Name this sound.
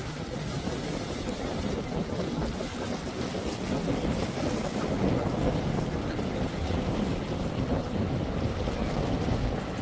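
boat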